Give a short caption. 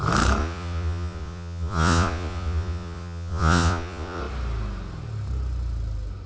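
Supercharged 6.2-litre Hemi V8 of a Jeep Grand Cherokee Trackhawk, heard through its exhaust, idling and blipped.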